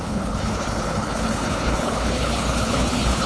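Road vehicles driving past in a convoy, engines running steadily, with a deep rumble that grows stronger about halfway through as a box truck passes close by.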